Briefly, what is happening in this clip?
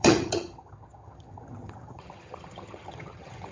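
Fish pulusu, a tamarind fish curry, simmering and bubbling in a pan.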